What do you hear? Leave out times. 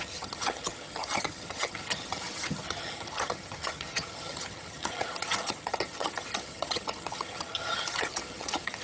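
Playing cards being dealt one at a time from a hand-held deck onto a carpet.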